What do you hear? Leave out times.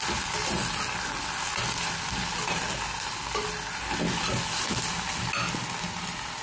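Omena fish and tomatoes sizzling in a stainless steel pot, with a metal spoon scraping and clinking against the pot as they are stirred.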